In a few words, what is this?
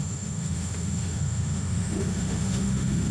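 engine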